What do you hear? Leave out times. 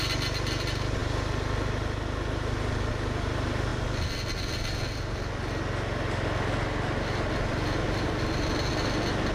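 A vehicle's engine running steadily at a low drone, with road and wind noise, while travelling along a paved road.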